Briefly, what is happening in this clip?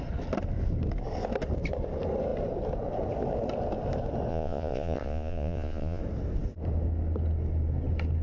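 Skateboard wheels rolling on concrete with a steady roar, broken by frequent sharp clacks of the board's tail popping and landing.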